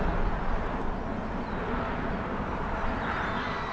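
Jet engine noise from a climbing Boeing 777 freighter, a steady rumbling roar, mixed with wind buffeting the microphone.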